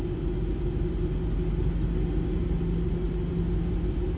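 Ford Transit van driving at town speed while towing a travel trailer, heard from inside the cab: a steady low road rumble with an even engine drone.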